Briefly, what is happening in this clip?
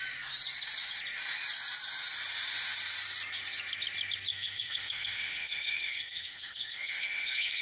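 Young cockatiel chick making food-begging calls while being hand-fed formula from a syringe.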